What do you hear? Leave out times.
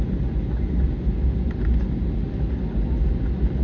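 Steady low rumble inside an airliner's cabin, with the jet engines running on the ground shortly before takeoff, and a few faint clicks and rattles.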